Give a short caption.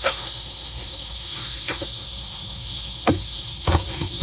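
Steady high-pitched insect chorus.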